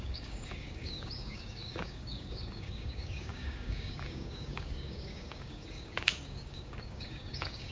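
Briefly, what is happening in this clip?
Outdoor ambience with small birds chirping and twittering in short calls, over a steady low rumble. Scattered sharp clicks sound through it.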